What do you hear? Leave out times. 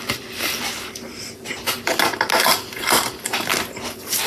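Tissue wiping and scrubbing the plastic case of a portable cassette player.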